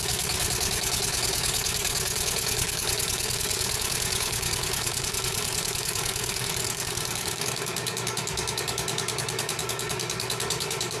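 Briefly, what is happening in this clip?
A 30-watt fiber laser engraving ceramic tile, its scanning head making a fast, even buzzing rattle over a steady hum.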